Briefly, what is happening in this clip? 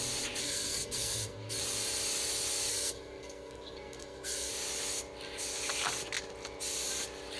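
HVLP spray gun hissing as compressed air atomises paint, in passes broken by pauses where the trigger is let go.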